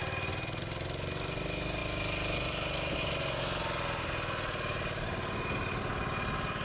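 Inboard engine of a wooden lake boat, just started and running steadily with a fast, even chugging as the boat gets under way.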